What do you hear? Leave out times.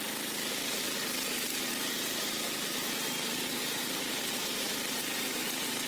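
Bolens riding lawn tractor's engine running at a steady speed while the tractor is driven along.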